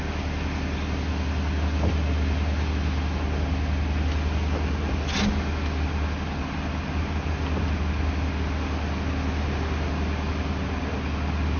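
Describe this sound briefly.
Narrowboat's diesel engine running steadily, a constant low drone.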